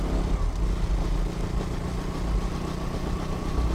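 Motorcycle engine running steadily while the bike cruises along a road, heard from the rider's seat, with a heavy low rumble.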